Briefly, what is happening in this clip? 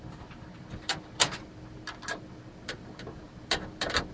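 Phillips screwdriver driving screws into a computer case's steel expansion-slot bracket.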